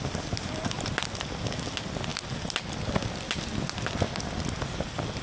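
Split firewood burning in a campfire, crackling with irregular sharp pops over a low, steady rush of flame.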